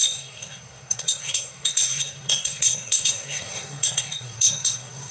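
Metal spoon clinking and scraping against a ceramic dish as thick yogurt is scooped out, a run of sharp irregular clinks, over a steady low hum.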